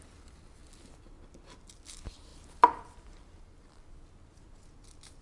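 Gloved hands working potting soil around a succulent in a ceramic pot: soft scattered rustles and small clicks of handling, with one sharp knock nearly three seconds in as a plastic scoop is set down on the table.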